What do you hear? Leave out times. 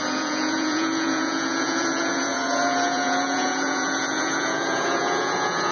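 M1 Abrams tank's AGT1500 gas turbine engine starting up: several whines rise in pitch together as the turbine spools up.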